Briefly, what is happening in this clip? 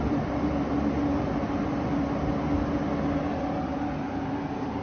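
Homemade Peltier air conditioner running: its fans and coolant pump make a steady whirring with a constant low hum.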